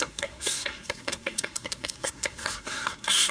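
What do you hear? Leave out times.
A bamboo pestle pounding red chili peppers in a wooden bowl.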